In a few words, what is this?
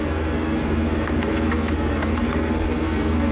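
cat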